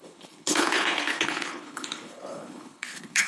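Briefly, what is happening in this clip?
Toys clattering on a hardwood floor.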